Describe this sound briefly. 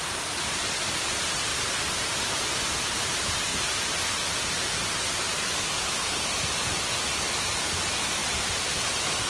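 A flash flood's debris front of muddy water, logs and brush rushing down a dry wash, giving a steady, loud rush of noise with a few small peaks.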